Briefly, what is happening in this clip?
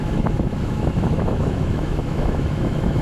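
A motor vehicle driving steadily along a road: its engine runs at an even hum, with wind buffeting the microphone.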